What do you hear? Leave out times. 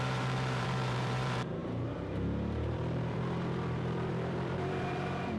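Vehicle engine running under way on a dirt road.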